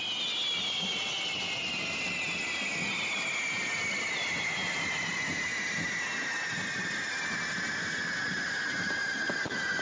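Correfoc fireworks hissing steadily, with a whistle that slowly falls in pitch.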